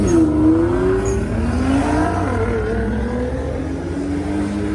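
Car engines revving and accelerating, their pitch climbing and falling several times over a steady low rumble.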